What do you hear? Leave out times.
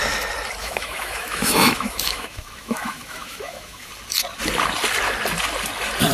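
Lake water splashing and lapping around a person wading chest-deep.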